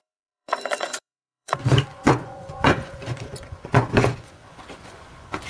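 A steel chisel cutting and scraping a groove in a wooden board, in two short bursts with a ringing squeal, each cut off sharply. Then a string of sharp knocks and thuds as the board is shifted and set down on a wooden tabletop.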